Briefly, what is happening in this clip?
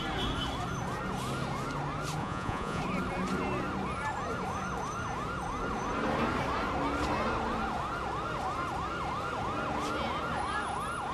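Emergency vehicle siren sounding.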